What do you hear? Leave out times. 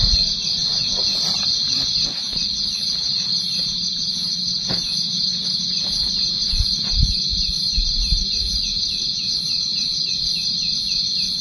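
A dense chorus of night insects trilling steadily in a high, rapid pulse.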